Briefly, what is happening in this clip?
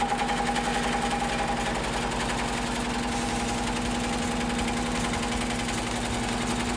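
Pullmax sheet-metal machine running steadily, its ram reciprocating rapidly as bead dies work a bead into a sheet-metal floor pan panel fed along a fence. A steady motor hum runs under the fast, even strokes.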